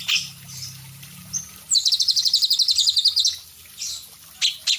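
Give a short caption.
Songbirds singing from a mixed track of cucak cungkok, kapas tembak, cililin and cucak jenggot calls, in fast runs of sharp, high repeated notes.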